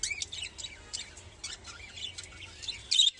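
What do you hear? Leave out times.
Budgerigar chirping and chattering: quick, high, twittering calls in several bunches.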